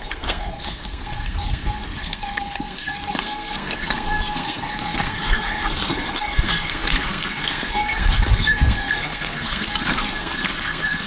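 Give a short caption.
Bells on a herd of goats jingling and clanking steadily as the herd moves, with many sharp ticks over the ringing.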